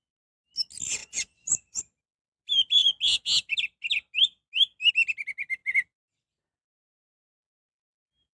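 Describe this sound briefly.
Orange-headed thrush singing: bursts of rapid, varied, sharp whistled notes separated by short pauses.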